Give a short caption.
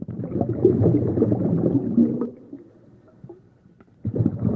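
Scuba regulator exhaust: a diver's exhaled air bubbling and gurgling out underwater. Two long breaths out.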